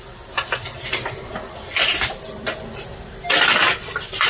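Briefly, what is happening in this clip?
Folded paper smartwatch user guide being unfolded by hand, crinkling and rustling in short scattered bursts.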